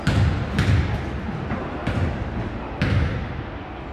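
Basketball bounced several times on a hardwood gym floor, a few separate thuds as a player dribbles at the free-throw line before shooting.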